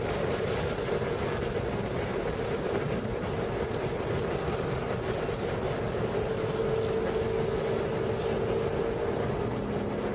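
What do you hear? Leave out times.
Porsche engine under hard acceleration on a racetrack, heard from inside the car. Its note climbs in pitch and breaks off at several gear changes, over steady wind and tyre noise.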